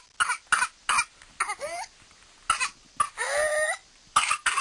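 A whooping cough (pertussis) coughing fit: runs of quick, sharp coughs broken by high-pitched rising whoops as the patient gasps in air. The longest whoop comes about three seconds in, and another run of coughs follows near the end.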